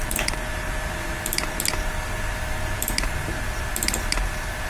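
Computer mouse button clicking: faint, sharp clicks scattered through, several in quick pairs.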